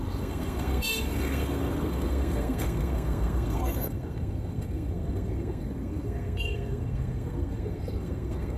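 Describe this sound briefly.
Town street ambience.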